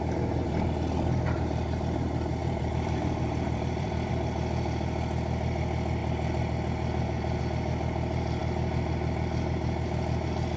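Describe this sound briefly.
A boom truck's engine running at a steady speed while its boom hoists and lowers a steel water tank.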